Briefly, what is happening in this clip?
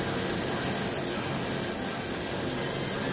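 Pork belly sizzling on a tabletop barbecue grill.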